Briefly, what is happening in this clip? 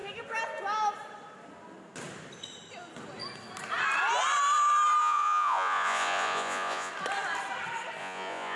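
Volleyball rally in a gym.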